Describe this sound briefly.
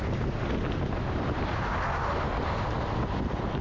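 Steady, heavy wind rushing over the microphone of a moving vehicle at road speed.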